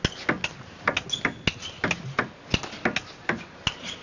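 Table tennis rally: the ball clicking off the players' bats and bouncing on the table in quick alternation, a string of sharp ticks several times a second.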